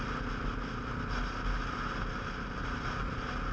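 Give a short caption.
Motorcycle engine running at a steady riding speed, mixed with the steady rush of wind on the microphone.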